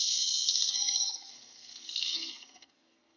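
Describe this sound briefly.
Wood lathe running with a low hum while a bowl gouge cuts the spinning wood.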